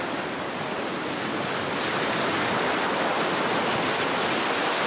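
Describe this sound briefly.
Ocean surf.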